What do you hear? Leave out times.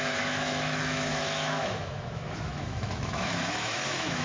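Mega truck racing engine running hard at high revs.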